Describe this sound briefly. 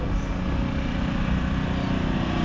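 Street traffic: a steady drone of vehicles on the adjacent street.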